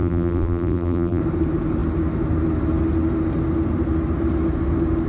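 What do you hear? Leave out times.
Steady road, tyre and engine noise heard inside a car cruising on a highway at about 100 km/h, with a constant low hum under the rumble.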